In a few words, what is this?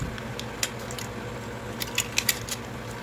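plastic toy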